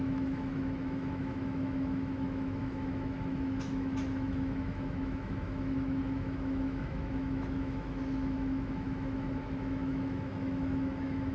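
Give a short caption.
Inside an Alstom NS-93 rubber-tyred metro car running at steady speed: a constant low rumble with a steady whine.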